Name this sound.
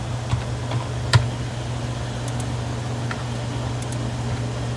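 computer keyboard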